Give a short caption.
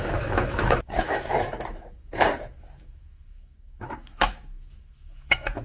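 Motor-driven meat grinder running steadily as it crushes hard colourful cookies into crumbs.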